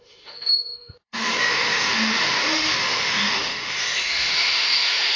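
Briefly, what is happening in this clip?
Electric power drill running and boring into a concrete wall.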